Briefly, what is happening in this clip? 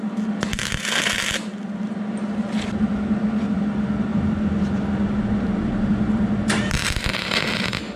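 Flux-core MIG welder laying short stitch welds on thin car-body sheet steel.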